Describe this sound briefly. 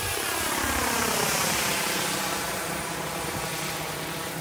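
Turbine-engined large-scale RC UH-1D Huey model helicopter flying overhead.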